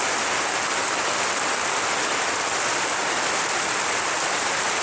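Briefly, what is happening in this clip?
Steady heavy rain falling, an even unbroken hiss at a constant level.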